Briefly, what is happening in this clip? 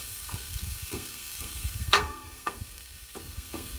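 Frozen diced broccoli and carrots sizzling on a Blackstone steel flat-top griddle while a metal spatula chops and scrapes through them. Several sharp clacks of the spatula against the griddle plate are spread through the sizzle.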